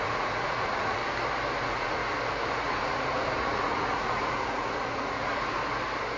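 Steady rushing noise of a large dyno-cell cooling fan, with a low hum underneath.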